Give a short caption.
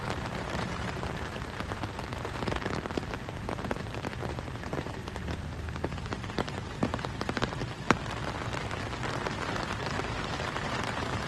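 Steady rain falling.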